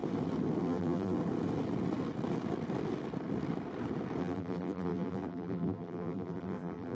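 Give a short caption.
Steady road and tyre noise of a car being driven, an even rumble that holds at one level throughout.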